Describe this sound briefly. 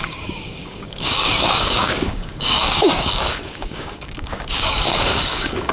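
Fishing reel being cranked while a hooked fish is fought up from the bottom, in spells broken by short pauses, with handling noise and a few sharp knocks.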